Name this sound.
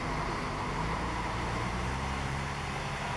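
bus engine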